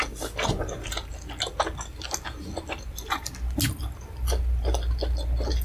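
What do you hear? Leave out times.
Close-miked chewing and wet mouth sounds from eating leafy vegetable soup with fufu by hand, with frequent sharp smacks and clicks.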